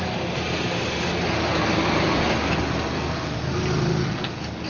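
A motor vehicle passing: a steady rushing noise that swells about two seconds in and fades away toward the end.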